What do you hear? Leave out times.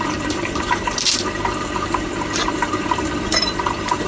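Close-mouthed eating of crab: wet sucking, smacking and slurping as meat is pulled from the shells, with irregular sharp clicks and snaps scattered throughout. A steady hum runs underneath.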